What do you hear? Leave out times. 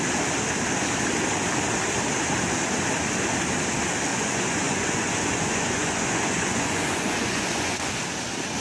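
Whitewater rapids on a rocky mountain creek: a loud, steady rush of water pouring over stone ledges.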